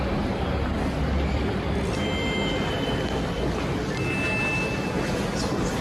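Steady low rumble of background noise, with a few faint held high tones about a second long, two together around the middle and one more near the end.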